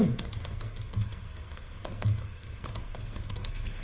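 Typing on a computer keyboard: a run of quick, irregular key clicks as a short phrase is typed.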